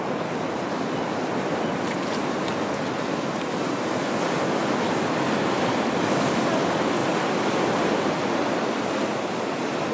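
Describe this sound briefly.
Ocean surf washing onto a sandy beach: a steady rush of noise that swells and eases slowly a few times.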